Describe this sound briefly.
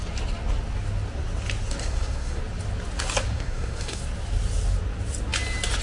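Light clicks, rustles and taps of hands fitting black adhesive pads onto the plastic corner pieces of a washing-machine base rack.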